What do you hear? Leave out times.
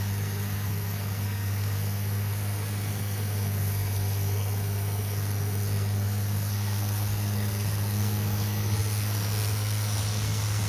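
Farmall 1066 tractor's six-cylinder turbo-diesel engine running steadily as it pulls a rotary mower, a constant low drone.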